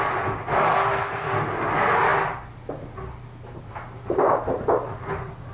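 A large laminated wooden panel scraping as it is slid and shifted, for about three seconds with two swells, then stopping. It is followed by a few wooden knocks as the board is handled and bumped, the loudest about four seconds in.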